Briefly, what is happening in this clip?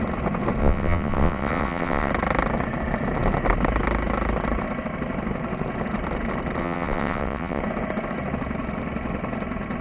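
Motorcycle engine running at a slow riding pace, heard through an onboard camera with road and wind noise and a few brief knocks.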